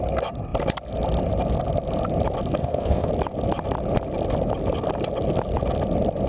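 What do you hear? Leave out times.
Mountain bike descending rocky dirt singletrack, heard from a camera mounted near the front wheel: continuous rattling and rumbling of tyres over gravel and stones and the bike and mount shaking, with a steady mid-pitched hum throughout.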